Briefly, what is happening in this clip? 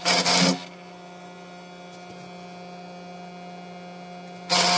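Stick arc welder laying short tack welds on a steel frame.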